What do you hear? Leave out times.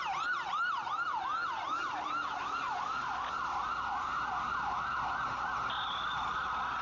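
Emergency sirens of a fire engine and an ambulance, switching between a fast yelp and a slower wail as they pass.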